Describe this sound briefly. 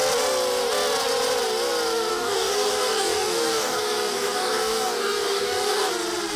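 FPV miniquad's brushless motors and propellers whining in flight, heard close from the onboard camera, with several pitches weaving around each other as the throttle shifts.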